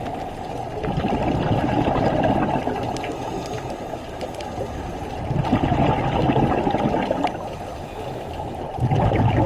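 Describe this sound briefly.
Scuba diver breathing underwater through a regulator.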